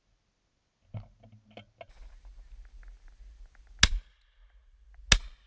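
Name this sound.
shotgun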